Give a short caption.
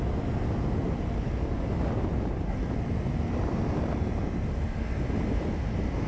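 A Kawasaki Ninja 500's parallel-twin engine runs at road speed under a steady rush of wind on the microphone.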